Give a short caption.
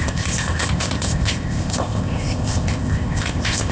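A deck of tarot cards being shuffled by hand.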